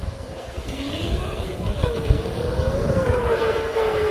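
Motor of a radio-controlled model boat running fast across a pond, a single whining tone that climbs in pitch as it speeds up, then holds steady with a slight wobble. Wind rumbles on the microphone underneath.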